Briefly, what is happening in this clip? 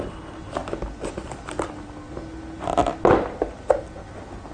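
Clear plastic shrink-wrap being torn and peeled off a cardboard phone box, crinkling and crackling in irregular bursts as the box is turned in the hands.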